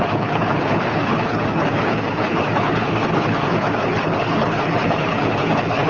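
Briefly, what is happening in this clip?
Single-lane two-colour napkin-making machine running at production speed: a steady, dense mechanical rattle from its rollers and drive as the paper web feeds through the flexographic printing section.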